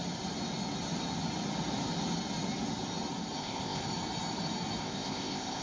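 Jet airliner on the ground with its turbines running: a steady rumble with a thin high whine.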